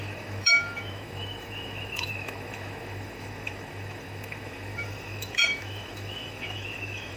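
Metal spoon and fork clinking against a ceramic plate while eating rice: two sharp clinks with a short ring, about half a second in and again past the middle, with quiet scraping between.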